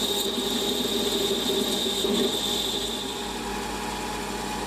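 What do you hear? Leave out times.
Metal lathe running with its chuck spinning while a boring bar cuts a counterbore in a metal pulley, shedding stringy swarf. The lathe gives a steady high whine, which drops out briefly mid-way and comes back a little higher in pitch.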